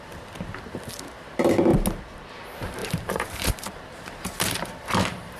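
Wires and small parts being handled on a plastic-sheeted workbench: a rustling clatter about one and a half seconds in, a few lighter taps, then two sharp knocks near the end, the loudest of them.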